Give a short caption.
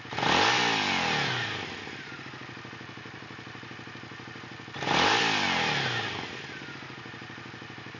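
2015 Triumph Speedmaster's 865 cc parallel-twin through its stock exhaust.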